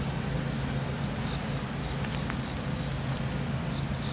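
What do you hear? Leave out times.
Distant diesel locomotive engine running with a steady low drone as the CSX train approaches, with faint bird chirps over it.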